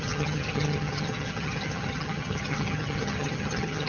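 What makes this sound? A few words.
water tap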